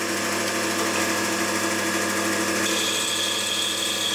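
Band saw running steadily with a steady hum, cutting wedge segments off a hardwood board.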